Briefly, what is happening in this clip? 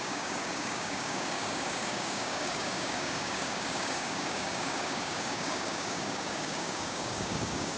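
Rushing water of river rapids.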